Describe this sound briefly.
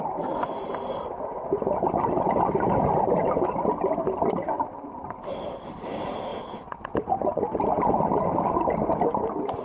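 Scuba diver breathing through a regulator underwater: a short hiss on each inhale.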